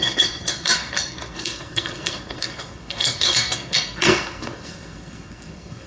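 Small metal hardware clinking and tapping irregularly as bolts, washers and a hinge plate are handled and fitted to a Humvee X-door hinge, with one louder knock about three and a half seconds in.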